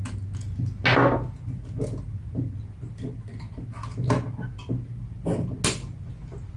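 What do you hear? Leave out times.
Scattered clicks and light knocks of a graphics card's plate and housing being handled and fitted by hand.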